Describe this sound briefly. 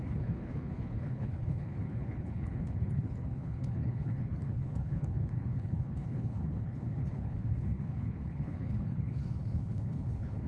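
Inside the passenger cabin of an N700-series Shinkansen running at speed: a steady low rumble of running gear and air, with a faint high whine held throughout.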